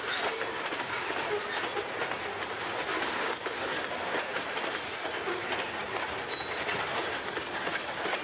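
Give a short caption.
A freight train's loaded grain hopper cars rolling past, their steel wheels making a steady noise on the rails, dotted with many quick clicks.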